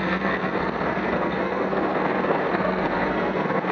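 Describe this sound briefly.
Electric motors and propellers of a home-built quadcopter running steadily in flight: a constant hum with a rushing noise over it, the pitch barely changing.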